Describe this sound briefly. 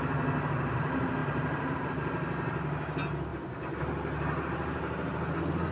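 Tipper truck's diesel engine running steadily as the truck drives, heard from inside the cab.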